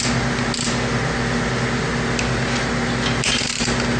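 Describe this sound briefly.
Ratchet wrench clicking in several short runs, with a steady low hum underneath.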